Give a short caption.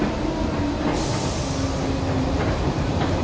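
DFW Skylink automated people mover (Bombardier Innovia APM 200) running along its elevated guideway, heard from inside the car.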